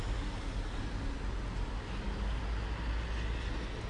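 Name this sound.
traffic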